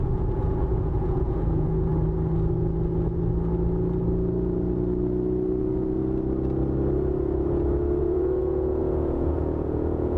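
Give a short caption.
Alfa Romeo GTV6's V6 engine under hard acceleration, heard from inside the cabin, its pitch climbing steadily through a long pull.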